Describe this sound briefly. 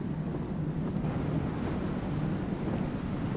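Powerboats running fast: the drone of outboard engines over the hiss of spray and churning wake water, the engine pitch shifting as different boats pass. There are two brief sharp cracks along the way.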